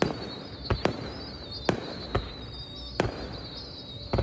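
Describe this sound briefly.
Aerial fireworks going off.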